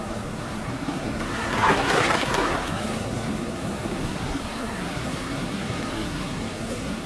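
Ocean waves washing steadily, with a louder rushing swell about one and a half seconds in; the sound fades out near the end.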